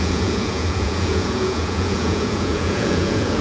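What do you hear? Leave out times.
A train running through a station.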